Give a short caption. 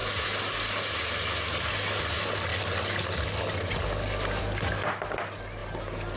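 Hot butter-and-flour roux sizzling in a metal pot as broth is poured in and whisked with a silicone whisk.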